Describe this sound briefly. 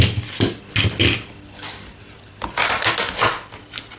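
Hands rubbing and handling a sheet of paper laid over a stencil on a gel printing plate, with light knocks and clatters as the brayer is set down on the table. After a short lull.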